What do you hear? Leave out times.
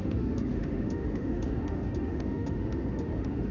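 Jet airliner's engines at takeoff power, heard inside the cabin over the wing: a loud, steady rumble with a faint steady whine, as the aircraft accelerates down the runway and lifts off.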